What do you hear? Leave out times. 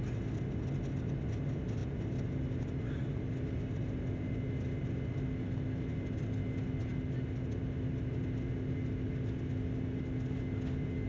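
Jet airliner engines at takeoff thrust, heard from inside the cabin.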